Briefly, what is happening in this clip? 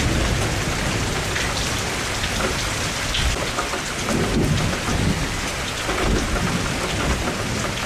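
Steady rain hissing.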